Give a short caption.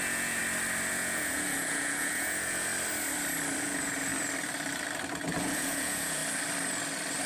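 Ridgid corded jigsaw running and cutting through a thin wooden board, its motor pitch sagging and recovering a few times as the blade takes load.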